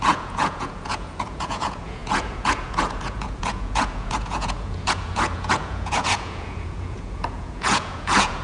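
Pen nib scratching quick ink strokes across rough 300 lb Arches watercolour paper: a run of short scratchy strokes, a pause about six seconds in, then a few louder strokes near the end.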